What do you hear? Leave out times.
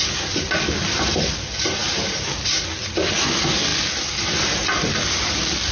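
Raw rice and meat frying in a stainless steel pot with a steady sizzle, stirred with a wooden spoon that scrapes and knocks against the pot with frequent short clicks.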